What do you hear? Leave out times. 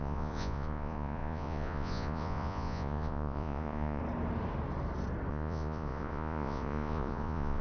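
Road traffic passing close by: a steady wash of tyre noise with the low hum of car engines rising and falling as vehicles go by.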